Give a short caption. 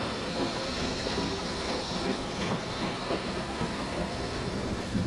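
Steam locomotive working hard as it pulls away, its exhaust beating over a steady hiss of steam.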